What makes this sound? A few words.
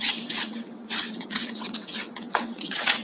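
paper tearing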